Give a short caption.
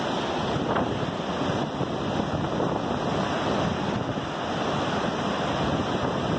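Flooded rapids and waterfalls of the Iguaçu River rushing in a loud, steady roar of white water.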